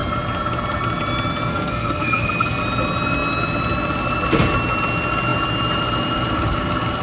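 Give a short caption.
Treadmill DC drive motor, belted to a flywheel, accelerating toward top speed.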